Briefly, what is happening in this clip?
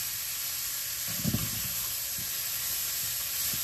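Food frying in oil in a cooking pan, sizzling steadily, while it is stirred now and then, the utensil scraping and knocking against the pan.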